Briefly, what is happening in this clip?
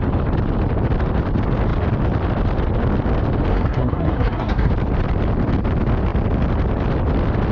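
Honda Rebel motorcycle running steadily while being ridden, under constant wind noise buffeting the microphone.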